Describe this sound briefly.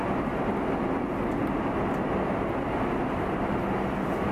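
Keihan 8000 series electric train with Toyo Denki field-phase control running on the line, a steady rumble of wheels and running gear.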